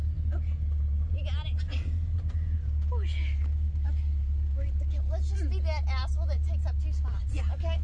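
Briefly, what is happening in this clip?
1977 Chevrolet Camaro Z28's V8 engine running, heard from inside the cabin as a steady low rumble.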